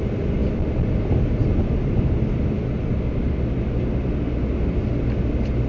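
VW Transporter T5 van driving slowly on snow, heard from inside the cab: a steady low rumble of engine and tyre noise.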